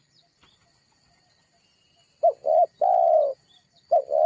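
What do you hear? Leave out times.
A dove cooing.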